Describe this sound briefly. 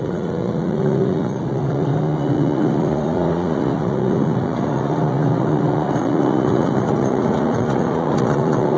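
BMW E46's engine heard from inside the cabin, accelerating from cold with a hesitant, jumpy note that rises and drops back in steps instead of climbing smoothly. The cold-start hesitation was traced by the owner to automatic transmission fluid about three quarts low.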